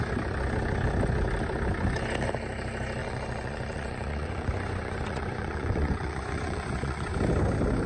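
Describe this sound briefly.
Mercedes OM647 2.7 CDI inline-five diesel idling steadily.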